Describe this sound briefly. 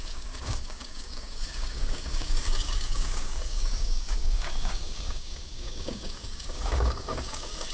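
Traxxas TRX-4M micro RC crawler working over rock: its small electric motor and drivetrain whine, wavering up and down in pitch with throttle and load. Tyres and chassis knock against the rock now and then.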